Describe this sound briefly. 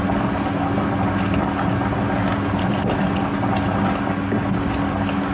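Vegetables in coconut-milk broth simmering in a stainless-steel pot on an induction hob, over a steady hum. Scattered clicks and scrapes come from a wooden spoon stirring against the pot.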